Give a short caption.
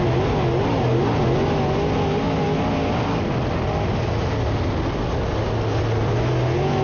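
Pro crate late model's 604 crate small-block V8 at racing speed, heard from inside the car. Its pitch climbs on the throttle and drops as the driver lifts, over and over, lap after lap.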